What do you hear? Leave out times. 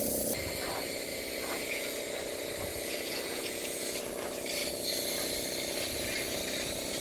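Construction-site noise.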